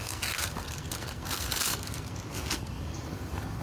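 Plastic grafting film crinkling and rustling in the hands as a strip is cut and handled for wrapping a graft, a few short faint crinkles with the loudest about halfway through.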